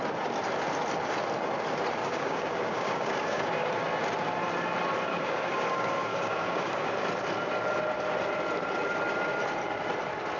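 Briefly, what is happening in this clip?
Hoofbeats of a field of trotting harness horses on a dirt track, with their sulkies rolling behind, making a dense, rapid, steady clatter.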